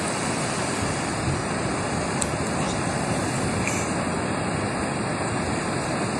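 Ocean surf washing onto a sandy beach, a steady rush.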